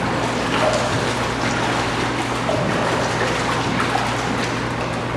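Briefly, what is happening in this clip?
Water trickling and splashing in a canine hydrotherapy pool as a puppy paddles, over a steady low hum.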